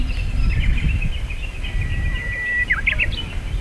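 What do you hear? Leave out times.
Small birds chirping and singing over a low, uneven rumble.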